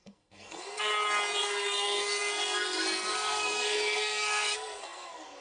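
TOTAL TL7508226 750-watt electric planer switched on and spinning up, then cutting along a wooden board in one loud, even pass from about a second in for nearly four seconds. The pass ends abruptly and the motor winds down in a falling whine.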